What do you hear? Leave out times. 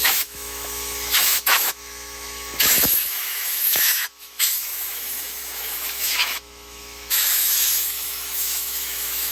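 Tractor running with a Rhino TS10 flex-wing rotary cutter behind it.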